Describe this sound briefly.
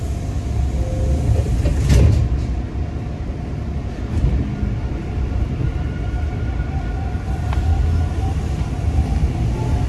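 Steady low rumble inside a Toronto TTC Line 2 subway car.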